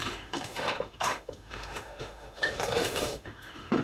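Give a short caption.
Eating at the table: a fried kelp chip crunched, broth slurped from a bowl, and utensils clicking against ceramic bowls.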